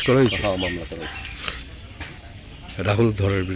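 A man speaking, in two stretches with a short lull between.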